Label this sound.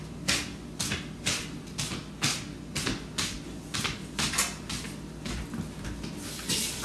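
ticking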